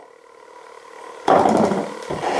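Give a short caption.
A quick run of back-and-forth rasping strokes on wood comes first.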